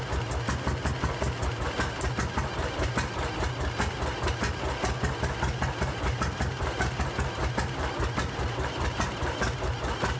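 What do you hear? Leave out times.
1936 John Deere D's two-cylinder engine idling steadily with an even, regular exhaust beat, running on its own after its first start in over 25 years.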